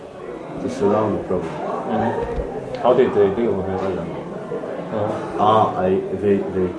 :jaramanah: :english teacher at skyline center: - sixteen
Syria